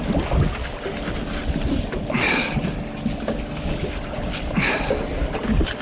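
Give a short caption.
Open-sea boat ambience: wind on the microphone and water washing along the hull, over a faint steady hum.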